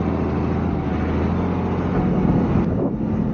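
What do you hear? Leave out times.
Unimog U1300's six-cylinder diesel engine running under load as the truck drives through soft dune sand. Its revs shift up and down several times.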